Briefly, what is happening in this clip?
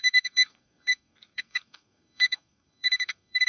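Quest Xpointer Max pinpointer beeping in short irregular pulses that come faster and closer together until they nearly join into one continuous tone, as its probe closes in on buried metal in the dug soil.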